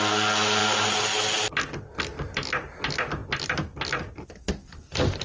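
A small power driver runs steadily for about two seconds, backing out the 8 mm screws that hold the mass airflow sensor. It is followed by a run of irregular light clicks and taps, one sharper knock near the end.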